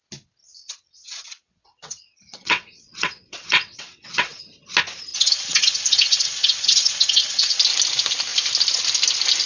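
A knife cutting through a firm unripe tindok banana, a run of sharp clicks about every half second. Then round banana slices frying in hot oil in a wok, a dense crackling sizzle, which cuts off near the end and comes back as a steadier hiss.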